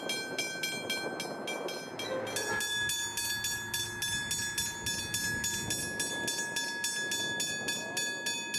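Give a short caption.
Westinghouse railway level-crossing bell ringing with a rapid, steady run of strikes while the crossing lights flash.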